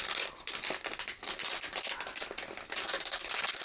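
Metallized anti-static shielding bag crinkling in the hands as it is handled and opened, a rapid run of crisp crackles.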